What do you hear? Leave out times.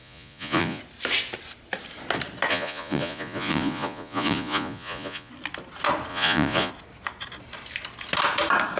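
Irregular clicks, knocks and rubbing of a hand tool working in a car's engine bay as the five-cylinder engine's crankshaft is turned over by hand to line up the timing marks.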